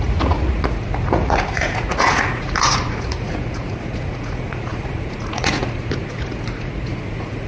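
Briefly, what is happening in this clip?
A dog biting and chewing a piece of buttery brioche bread.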